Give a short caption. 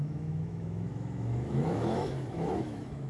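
Engine of a tube-frame off-road trial buggy revving hard in repeated bursts.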